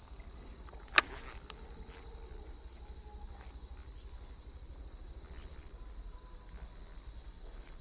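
Steady chirring of crickets over a low outdoor rumble, with one sharp click a little over half a second in and a fainter tick just after it.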